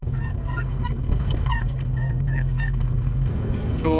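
Gulls calling over and over in short, hooked cries, over a steady low rumble.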